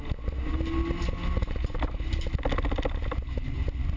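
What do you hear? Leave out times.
Small car's engine heard from inside the cabin while it is driven hard on a dirt track, repeatedly revving up and dropping back as it accelerates and shifts, over a heavy low rumble. Frequent sharp knocks and rattles throughout.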